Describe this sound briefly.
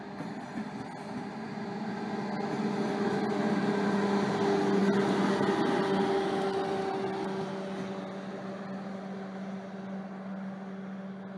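Eurostar Class 373 high-speed electric train passing at speed.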